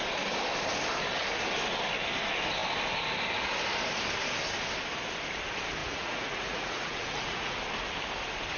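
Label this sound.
rain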